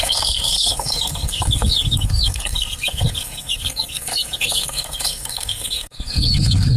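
A flock of baby chicks peeping continuously, rapid high cheeps overlapping one another, with scattered soft taps. Near the end the sound cuts, and a louder low rustling comes in beneath the peeping.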